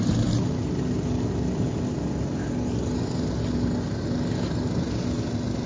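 Boat engine running steadily, a low even drone.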